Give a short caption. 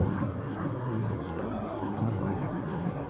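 Outdoor city park ambience.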